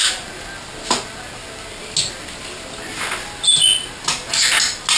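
Green-cheeked conure tapping: a few single taps, then a quickening run of sharp taps, about three or four a second, from about four and a half seconds in. Two or three short high chirps come just after three and a half seconds in.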